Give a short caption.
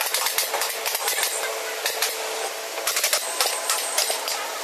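Pneumatic upholstery staple gun firing runs of rapid sharp shots, driving staples through velvet fabric into the wooden sofa frame, with short pauses between runs.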